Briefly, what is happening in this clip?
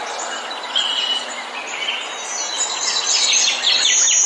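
Small songbirds chirping and trilling in a string of quick, high-pitched phrases with short pauses between them.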